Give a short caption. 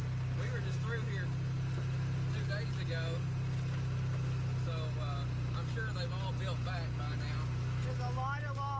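Engine of a Polaris 500 Crew side-by-side running as it drives along a wooded trail, a steady low drone that steps up and down in pitch a few times with the throttle.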